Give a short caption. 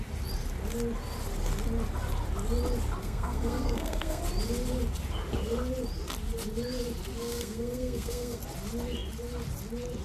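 Birds.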